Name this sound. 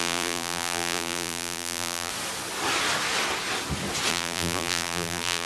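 rustling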